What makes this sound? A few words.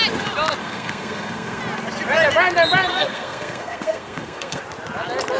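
shouting voices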